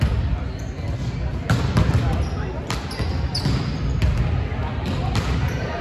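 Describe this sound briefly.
Volleyball hitting practice on a hardwood gym court: repeated sharp smacks of balls being spiked and bouncing on the floor, with short high sneaker squeaks, echoing in a large hall under indistinct players' voices.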